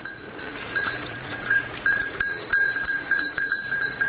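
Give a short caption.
A bell on a mountain bike jingling constantly as the bike bumps along the trail: a steady ringing tone broken by many quick rattling strikes. The rider keeps it ringing to warn other riders while his dog runs off-leash.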